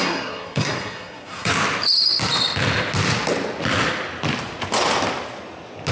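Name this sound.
basketball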